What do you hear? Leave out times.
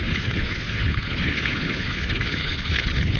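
Cross-country skis sliding and scraping along snow tracks, a steady hiss throughout, with wind rumbling on the microphone.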